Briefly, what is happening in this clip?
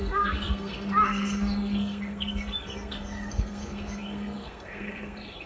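Birds calling in spring woodland.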